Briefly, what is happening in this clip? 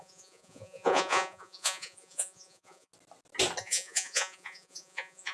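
Scattered clicks and clinks of kitchen dishes and utensils being handled at irregular intervals.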